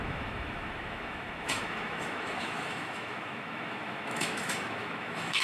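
Scissors snipping through coloured card paper in a few separate short cuts, the loudest just before the end, over a steady faint hiss.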